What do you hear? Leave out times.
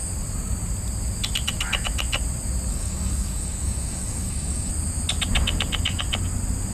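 Outdoor insect chorus: a steady high buzz.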